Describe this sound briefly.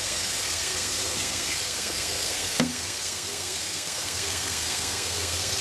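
Steady sizzling of a spiced curry masala frying in a pot on the stove.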